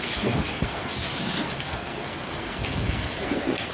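Steady rain falling, with scattered drops ticking through it and a brief louder hiss about a second in.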